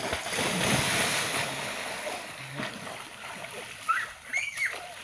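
A person jumping into a river: a big splash right at the start that fades over about two seconds into water sloshing, with brief voice sounds near the end.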